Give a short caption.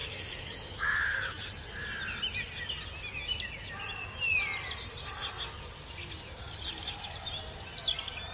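Many birds chirping and singing at once, short chirps, trills and whistles overlapping without a break.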